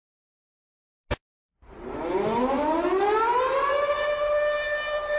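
A single sharp click, then the Pittsburgh Penguins' 1990s goal horn sounds: it winds up in pitch over about two seconds and then holds one loud, steady tone.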